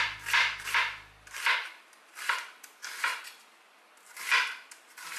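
Chef's knife chopping vegetables on a cutting board. A quick run of cuts comes in the first second and a half, then single cuts or pairs about a second apart.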